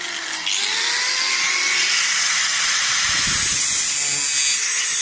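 Angle grinder with a thin cutting disc spinning up with a rising whine, then cutting a metal sliding-door roller bracket with a loud, steady, harsh hiss.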